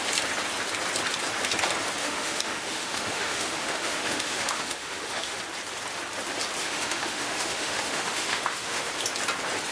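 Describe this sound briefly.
Steady rain falling on concrete and an old rusty metal gate: an even hiss of rain with many sharp ticks of single drops striking.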